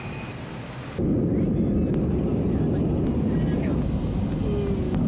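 Airliner cabin noise with passengers boarding, then about a second and a half in a sudden change to a loud, deep, even rumble of a jet airliner rolling on the runway, heard from inside the cabin.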